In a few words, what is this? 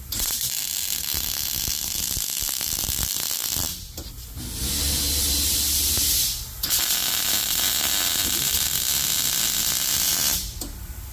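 MIG welder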